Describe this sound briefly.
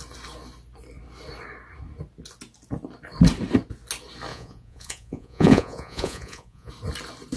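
A person chewing and biting into a fast-food burger and fries, heard as irregular close-up chewing and crunching.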